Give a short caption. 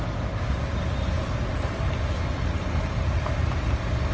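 After a moment of silence, a vehicle engine runs steadily with a low rumble.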